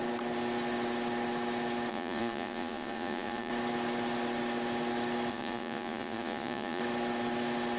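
Steady, even electrical hum of running mains-powered lab equipment, a machine hum with a hiss of moving air beneath it.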